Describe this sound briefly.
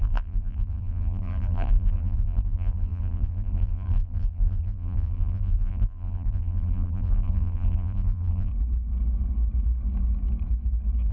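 Steady wind rumble on a GoPro's microphone during a mountain bike ride on dirt singletrack. Frequent clicks and knocks from the bike rattling over the rough trail.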